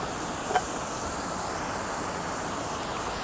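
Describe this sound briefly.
Lincoln Center's Revson Fountain, its many short jets splashing steadily back into the basin as a constant rush of falling water.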